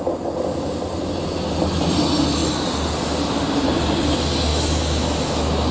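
Two-car Alstom diesel multiple unit passing close by: a steady engine hum and running noise from wheels on rail, growing louder about one and a half seconds in as the cars go past.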